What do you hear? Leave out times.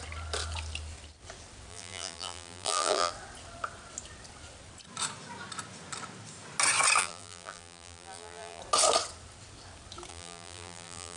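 A metal ladle clinking and scraping against a stainless mesh strainer and the pot as sauce is ladled and strained, with liquid dripping. The knocks come scattered.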